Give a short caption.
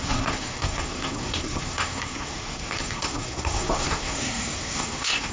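Small Sembo Blocks plastic bricks being handled and sorted by hand, tapping and clicking against each other in a string of faint, irregular clicks, with a few sharper ones.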